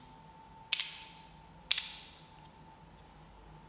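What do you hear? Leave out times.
Key switches of an ANAVI Macro Pad 2 two-key mechanical keyboard clicking as the keys are pressed.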